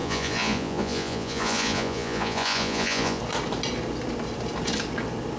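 A silicone spatula scrapes oil-coated okra pods out of a glass dish, and the pods drop onto a parchment-lined sheet pan. About six soft taps and clicks are spread through, fainter near the end.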